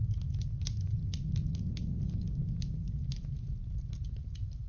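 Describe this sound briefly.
Wood fire crackling in a fireplace.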